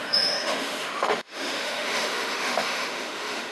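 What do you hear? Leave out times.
Steel machine parts handled on a metal bench top: a gear-and-shaft assembly turned over in the hands, with scattered clinks, knocks and rubbing of metal on metal.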